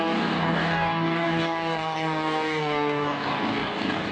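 Aerobatic propeller airplane flying past, its piston engine and propeller droning. The pitch falls in the second half.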